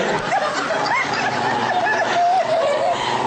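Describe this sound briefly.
People laughing: a continuous run of snickers and chuckles.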